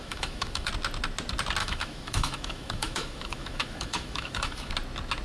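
Typing on a computer keyboard: a run of irregular keystroke clicks, with a couple of louder key presses about two and two and a half seconds in.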